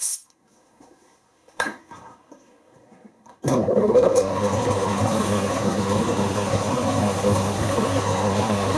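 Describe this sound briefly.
A few light clicks.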